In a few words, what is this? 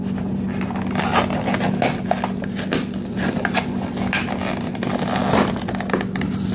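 plastic packaging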